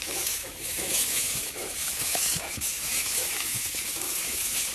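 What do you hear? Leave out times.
Great Danes grazing in tall grass: grass rustling and stalks tearing close by as they eat, with scattered sharp clicks. The dogs are eating grass to purge themselves.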